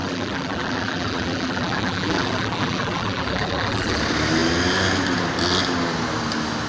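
Steady street traffic noise, with a car's engine swelling and changing pitch as it passes, loudest a little over five seconds in.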